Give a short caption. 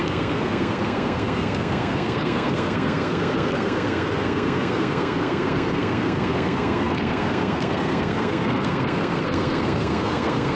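Fast mountain river rapids rushing over rocks, a loud, steady whitewater noise.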